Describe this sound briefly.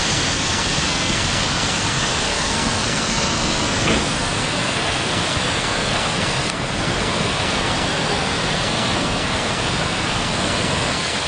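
Water rushing out from under the partly opened steel spillway gates of a reservoir dam and pouring down the concrete spillway. It is a steady, loud rush: a controlled release of water from the reservoir.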